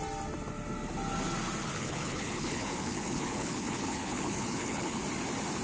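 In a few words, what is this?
freight train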